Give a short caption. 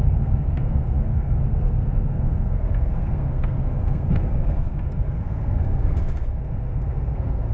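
Heavy diesel truck driving at a steady speed, heard from inside the cab: a constant low engine and tyre rumble with a faint engine hum, and a few light clicks from the cab.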